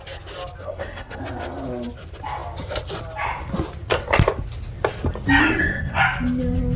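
A puppy making short whining sounds as it noses and paws a plastic treat puzzle. Scattered light plastic clicks, and one sharp, loud knock about four seconds in.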